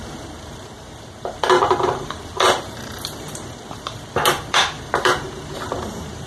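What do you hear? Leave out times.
Handling sounds of a white plastic spoon scraping and knocking in a cup of tuna-mayonnaise filling.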